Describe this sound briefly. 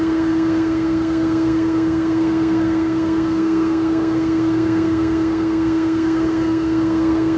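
Takano B201 slitter rewinder running while slitting PE-laminated paper cup stock: a loud, steady mechanical hum with one strong mid-pitched tone and fainter higher tones over a constant rushing noise, unchanging throughout.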